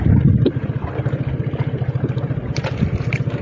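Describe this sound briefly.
A small fishing boat's engine runs steadily with a low hum, under wind and water noise.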